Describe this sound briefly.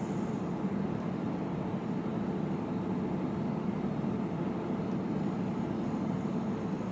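Steady low whir of a room heater running.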